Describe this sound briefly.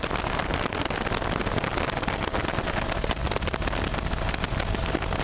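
Helicopter in flight heard through an open door: steady rotor and engine noise with a faint steady whine, and wind rushing on the microphone.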